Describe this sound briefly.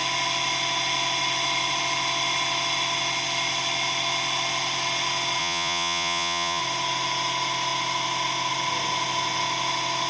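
Electric motor running steadily under load, drawing about 690 watts as it spins a wooden disc of twelve magnets inside a copper tube coil: a constant hum with a steady whine over it.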